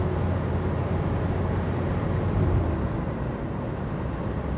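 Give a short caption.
Cabin noise inside a moving Toyota Noah minivan: a steady low engine drone over road and tyre noise.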